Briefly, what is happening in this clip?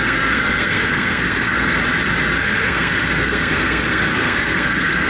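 Jet airliner engines running, a GOL Boeing 737 on a rain-soaked runway, heard as a steady rushing noise.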